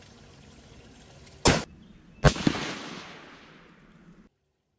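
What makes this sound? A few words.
rifle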